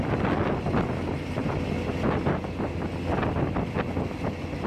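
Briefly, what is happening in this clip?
Moving passenger train running along the line: a steady rumble of wheels on rails with wind buffeting the microphone at the open window.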